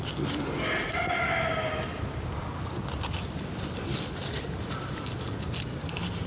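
A chicken calls once, faintly, for about a second, starting a little after half a second in. Around it is near quiet with light scattered clicks.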